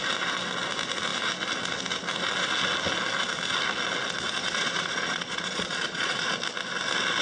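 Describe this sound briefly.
Stick-welding arc burning a 1/8-inch E6010 rod on carbon steel: a steady, harsh crackling hiss.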